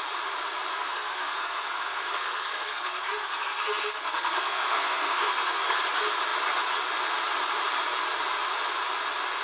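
Shortwave static from a Tecsun DR-910 portable radio's speaker as it is tuned slowly up through the 7 MHz range between stations: a steady hiss that grows a little louder about halfway through, with a few faint short tones.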